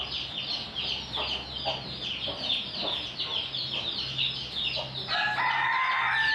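A rooster crowing near the end, a held call that is the loudest sound here. Under it runs a quieter fast, even series of short high ticks, several a second.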